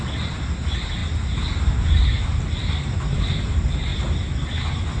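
Insects chirping outdoors at dusk, a pulsing high chirp repeating about every half second, over a steady low rumble.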